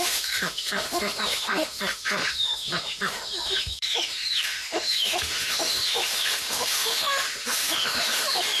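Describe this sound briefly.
Chickens clucking, with a steady stream of short, high, falling cheeps.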